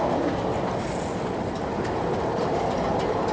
stansted airport, baggage claim
baggage belt noise.
recorded july 18, 2008.